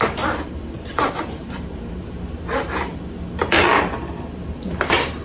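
Kitchen knife cutting boiled chicken gizzards on a wooden cutting board: several irregular knocks of the blade on the board, sometimes two in quick succession.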